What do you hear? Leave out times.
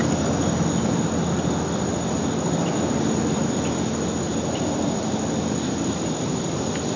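Steady high-pitched chorus of summer insects, one unbroken trill held throughout, over a low, even background rumble.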